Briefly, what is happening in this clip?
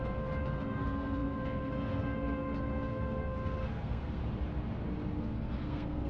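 Steady low rumble of a passing freight train.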